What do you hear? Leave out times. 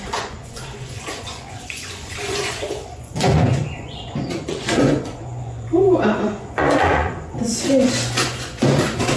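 Cleaning inside a small bar fridge by hand: short rubbing and wiping strokes with knocks against its walls.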